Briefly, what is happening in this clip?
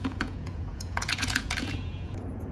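Scattered sharp clicks and taps of small hard plastic toy pieces being handled: toy lipstick tubes with clear plastic caps against a plastic toy vanity.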